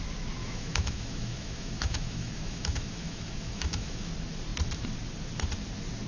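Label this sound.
computer keyboard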